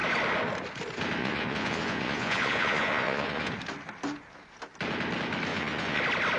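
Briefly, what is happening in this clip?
Machine-gun fire.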